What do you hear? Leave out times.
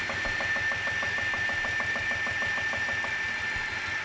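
Circular saw bench driven by a small stationary engine: the engine runs with a rapid, regular beat under the saw blade's steady high whine.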